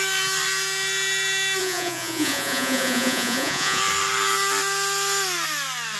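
Ryobi HT20VSK rotary tool's 90-watt permanent-magnet motor whining at high speed. About one and a half seconds in, a coarse sanding drum is pressed into a wooden carpenter's pencil: the pitch drops as the motor bogs down under the load, then climbs back when the drum is lifted off. Near the end it is switched off and the whine falls away as it spins down.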